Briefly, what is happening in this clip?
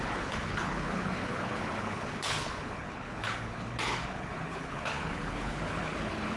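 Handling noise.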